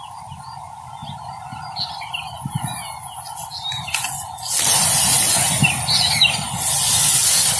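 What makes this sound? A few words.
birds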